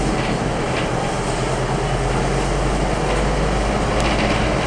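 Interior ride noise on the upper deck of a Scania UNVI Urbis 2.5 DD CNG double-decker bus under way: a steady low engine drone with road and tyre noise.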